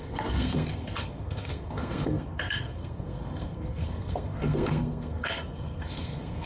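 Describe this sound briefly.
Scattered light knocks and clatters from wooden sticks and tools being handled around a taiko drum's rope-stretching rig, at irregular moments with short quiet gaps between.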